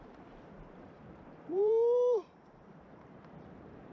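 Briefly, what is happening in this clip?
A man's short wordless exclamations and gasps while he strains against a big fish on rod and reel.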